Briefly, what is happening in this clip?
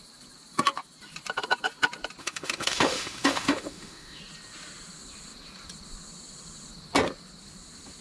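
A steady, high insect drone.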